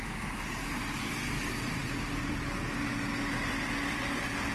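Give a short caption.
Greater Anglia Class 170 Turbostar diesel multiple unit running along the platform.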